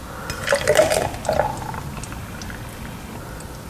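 Thick blended fruit smoothie poured from a blender jug into a glass jar. A few short glugs and splashes come in the first second and a half, then only a faint pour.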